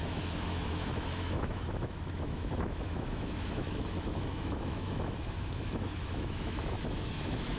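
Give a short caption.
Steady wind rush on the microphone over a Motolux MTX 125 motorcycle engine running at cruising speed, with tyre noise on a wet road.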